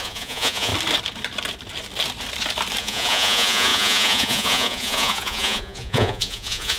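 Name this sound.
food packaging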